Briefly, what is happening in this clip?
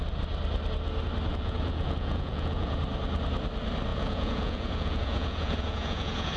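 Class 43 HST power car's MTU diesel engine working as it pulls the train away past the platform: a loud, steady low rumble.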